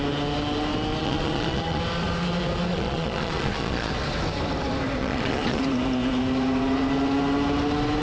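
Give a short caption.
Racing kart's Rotax two-stroke engine.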